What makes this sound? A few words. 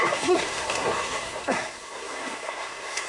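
dog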